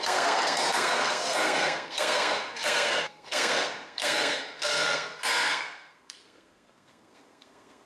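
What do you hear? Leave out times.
A hammer striking metal during motorcycle steering-head bearing work.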